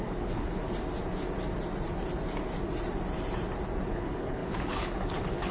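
Colored pencil scratching in short strokes over painted corrugated cardboard, over a steady low background hum.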